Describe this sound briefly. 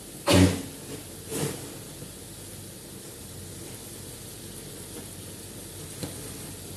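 Diced pork sizzling as it fries in an aluminium wok, a steady hiss. A few short loud sounds break in.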